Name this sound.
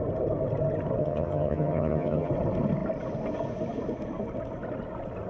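scuba regulator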